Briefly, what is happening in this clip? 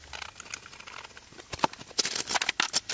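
Small metal hardware (nuts, washers and bolts) clinking and being handled on a wooden workbench, mixed with rustling of plastic parts bags and paper, in irregular bursts of clicks and crinkles.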